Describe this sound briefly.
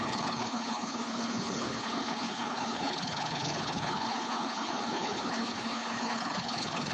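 End mill cutting a counterbore in a metal workpiece on a CNC milling machine: a steady, grating cutting noise over a constant machine hum.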